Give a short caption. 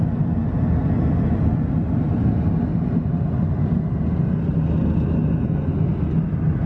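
Steady cabin drone of an Airbus A330-200 in cruise: engine and airflow noise, mostly a low rumble with a faint steady hum.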